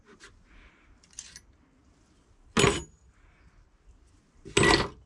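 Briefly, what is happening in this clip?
Small steel brake caliper hardware, the clips, pins and bolts, clinking and clattering as it is handled and dropped into a plastic tub, in irregular bursts with short pauses between.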